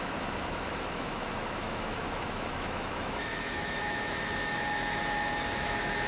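Steady engine and machinery noise, a low rumble with hiss. About three and a half seconds in the sound changes, and a steady high whine comes in, joined shortly after by a lower steady tone.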